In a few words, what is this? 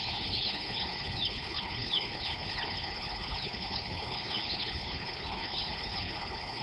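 bird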